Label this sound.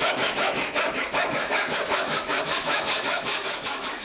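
power drill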